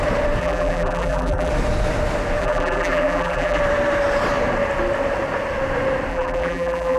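Electric e-bike hub motor whining steadily under way, its pitch easing slowly lower through the second half. Under it, wind buffets the microphone with a low rumble.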